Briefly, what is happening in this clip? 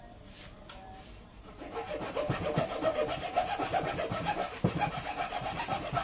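Hand saw with a thin flexible blade cutting off a wooden dowel pin flush with a table-frame joint: fast back-and-forth strokes.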